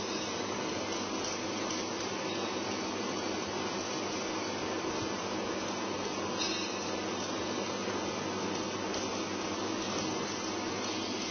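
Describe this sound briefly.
CNC three-roll aluminium bending machine running steadily, its rollers feeding an aluminium strip round into an arc.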